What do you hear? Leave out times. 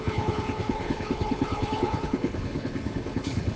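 Mysore–Chennai Shatabdi Express passenger train running at speed, heard from the open coach doorway: a fast, steady rumble and clatter of the wheels on the track.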